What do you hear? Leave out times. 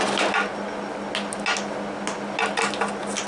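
Aluminium foil wrapper on a chocolate bar crinkling and tearing as it is peeled open by hand, in long stretches of dense crackling.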